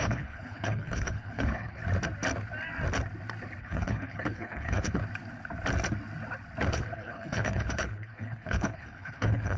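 Dragon boat paddles striking and pulling through the water in a steady stroke rhythm: repeated splashes over the rushing of water along the hull as the boat is paddled hard.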